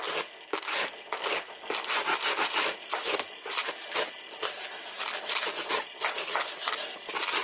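Wire brush scrubbing corrosion and debris off a copper water-line fitting on top of a water heater, in quick, irregular strokes, several a second.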